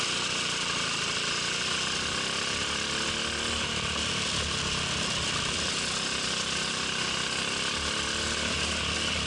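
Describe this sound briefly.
Briggs & Stratton LO206 four-stroke single-cylinder kart engine at race pace, heard on board the kart. Its pitch falls and rises again and again as the kart slows into corners and accelerates out.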